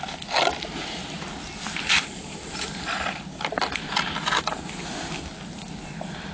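A handful of short, sharp crunches on snowy ice: two close together near the start, another about two seconds in, then a quick run of them about three and a half seconds in.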